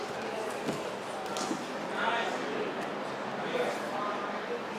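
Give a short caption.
Indistinct voices of onlookers calling out, with a few sharp slaps and thuds of bodies and hands on grappling mats.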